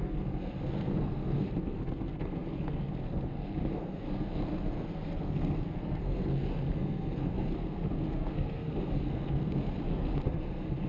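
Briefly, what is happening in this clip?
Steady wind buffeting and rumble on the microphone of a camera riding along on a mountain bike, loud and low with no breaks.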